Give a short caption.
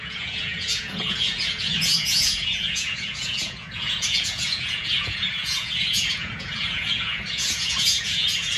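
A flock of cockatiels chirping and squawking in an aviary: a dense, continuous chatter of many overlapping calls.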